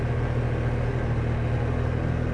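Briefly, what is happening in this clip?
ATV engine running steadily while riding along a trail. Its pitch steps up and down with the throttle.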